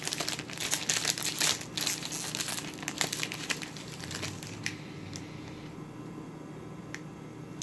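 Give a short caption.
Crinkly plastic snack wrapper being torn open and handled.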